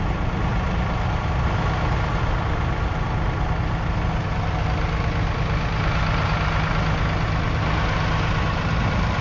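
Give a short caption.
2.7-litre three-cylinder diesel engine of a 1999 Massey Ferguson 4215 tractor running steadily at a constant speed.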